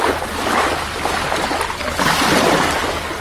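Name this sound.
ocean waves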